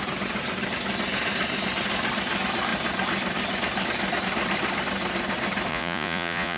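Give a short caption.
Tractor engine running steadily, its power take-off driving the sprayer's diaphragm pump so the tank keeps agitating while paint is added.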